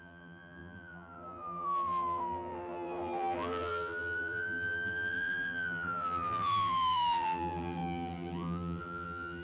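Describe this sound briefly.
Sirens on the race's police escort vehicles wailing as they drive past.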